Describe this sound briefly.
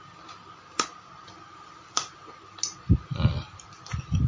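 Cutting pliers biting into and cracking the plastic housing of a hair clipper.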